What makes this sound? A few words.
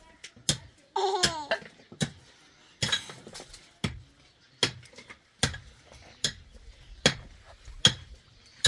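hand tool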